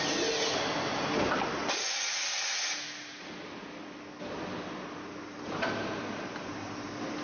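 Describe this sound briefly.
Plastic injection moulding machine running a bucket mould through its cycle.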